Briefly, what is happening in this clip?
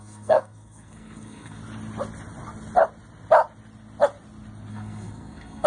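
Puppy barking in about nine short, sharp yips at irregular intervals, over a steady low hum.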